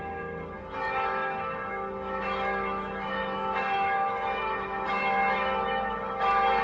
Brussels, Altitude 100, the bells
Bruxelles, les cloches de lAltitude 100
13 January 2008, 10:04